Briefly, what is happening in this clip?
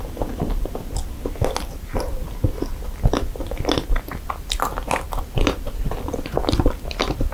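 Close-up eating sounds of a person biting and chewing desserts, with frequent irregular crunching clicks.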